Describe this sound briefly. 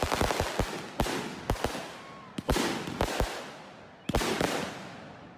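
Aerial fireworks bursting.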